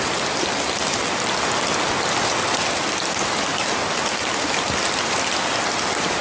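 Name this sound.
rain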